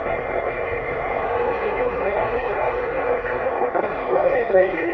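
President Lincoln II+ radio receiving a distant station on 27.085 MHz: a distorted, unintelligible voice buried in a steady rush of static from the radio's speaker.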